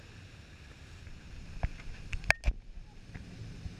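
Jet boat under way on rough white water: a steady rush of water and engine noise with wind on the microphone, broken by a few sharp knocks a little before and after two and a half seconds in.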